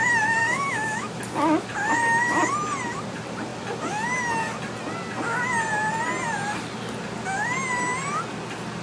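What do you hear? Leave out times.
Newborn Labrador puppies crying while they nurse.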